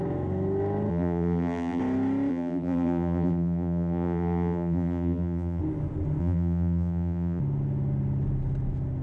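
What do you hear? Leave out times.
Loud 6.2-litre LT1 V8 of a 2015 Corvette C7 Stingray, cammed and fitted with headers and a muffler-less exhaust, heard from inside the cabin.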